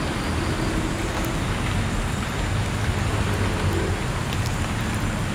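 Steady outdoor background noise: a low rumble with a hiss over it and a few faint ticks, with no distinct event standing out.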